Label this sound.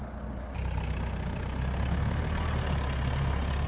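backhoe loader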